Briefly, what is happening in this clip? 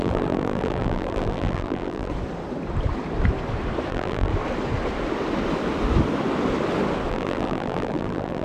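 Sea surf washing over rocks, with wind buffeting the microphone; the wash swells and eases.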